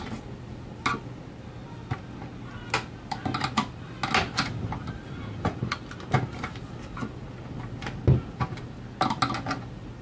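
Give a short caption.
Flat-blade screwdriver working the catches of a Nissan car radio's front panel off its steel chassis: irregular clicks, taps and scrapes of metal and plastic, with a few louder knocks spread through.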